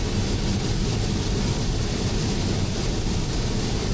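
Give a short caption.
Steady tyre and road noise from a 2020 Tesla Model 3 driving at about 95 km/h on a rain-soaked highway, heard inside the cabin as an even rushing noise.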